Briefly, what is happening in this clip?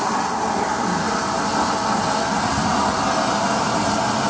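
Steam hissing steadily from a standing GWR 5205-class 2-8-0 tank locomotive, no. 5239 'Goliath'.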